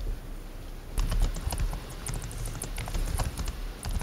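Typing on a computer keyboard: a run of light, irregular key clicks starting about a second in, over a low steady hum.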